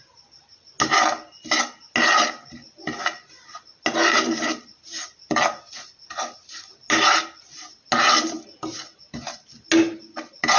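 A steel spoon scraping against a frying pan as it stirs a thick spice masala of oil, ground spices and lemon juice, in many short, irregular strokes about two a second.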